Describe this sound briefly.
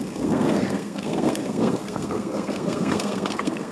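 Mountain bike clattering down a rough dirt trail.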